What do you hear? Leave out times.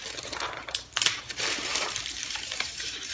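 Bubble wrap and packing paper crinkling and rustling as they are handled and pulled out of a cardboard box, in irregular bursts.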